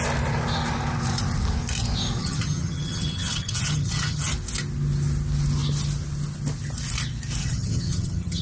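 Long-handled step-on garden digging tool being forced into hard, dry soil: scattered crunching and scraping clicks, thinning out near the end, over a low steady hum.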